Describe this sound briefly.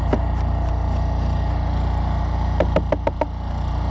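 Portable generator engine running steadily, powering the honey pump that feeds syrup through the hose into the hives.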